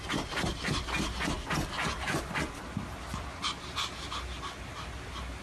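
A small dog moving about and panting: faint quick ticks about four times a second, slowing and fading out about halfway through.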